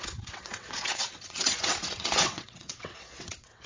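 Foil wrapper of a 2020 Donruss Optic football card pack being torn open and crinkled in the hands: irregular rustling and ripping, thinning out near the end.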